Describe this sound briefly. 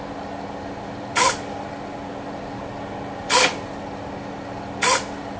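Small hobby servo motors of a wooden smart-home kit giving four brief, sharp buzzes, one for each app command that moves the door or window; the first is the faintest. A faint steady electrical hum runs underneath.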